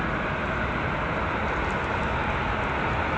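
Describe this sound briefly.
Jet airliner engines at taxi power.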